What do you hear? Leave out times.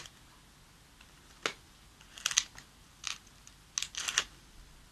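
Short, dry crackles and crinkles from dried physalis (Chinese lantern) husks and leaves being pressed and handled. They come irregularly, about a dozen in small clusters.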